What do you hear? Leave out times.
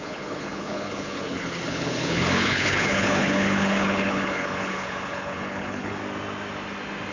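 A car driving past.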